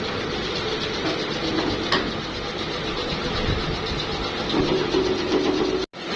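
Small vertical plastic injection-moulding machine running with a steady mechanical drone, with a sharp metallic click about two seconds in as the steel mould is handled. The sound cuts out for an instant just after six seconds.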